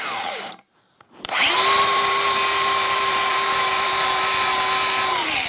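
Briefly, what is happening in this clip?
Angle grinder grinding a bevel into an outboard gearbox's aluminium skeg as weld preparation.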